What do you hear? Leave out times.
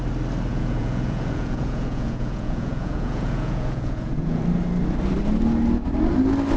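Mercury OptiMax Pro XS two-stroke outboard motor running as the boat moves under way.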